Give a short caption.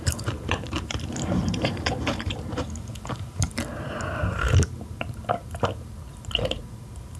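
Close-miked chewing of a mouthful of steamed yellow stingray, with many sharp, wet mouth clicks and smacks.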